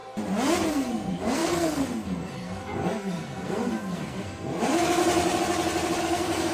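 Sport-bike engine revved in repeated rising and falling blips, then held steady at high revs from about four and a half seconds in, with a hiss over it as the rear tyre spins in a smoky burnout.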